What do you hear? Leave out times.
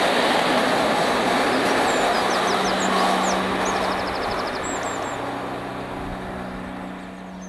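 A Class 37 diesel locomotive's English Electric 12CSVT V12 engine working under power as it approaches and passes.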